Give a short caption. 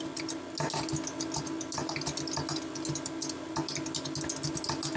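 Typing on a computer keyboard. A few scattered clicks come first.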